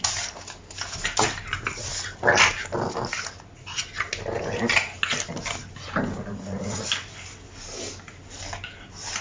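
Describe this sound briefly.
Two Boston terriers, a 12-week-old puppy and an adult, play-fighting: a string of short growls and scuffles.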